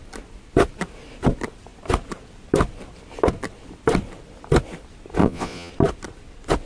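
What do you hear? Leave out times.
Boiled soybeans being pounded in a wooden mortar with a long wooden pestle.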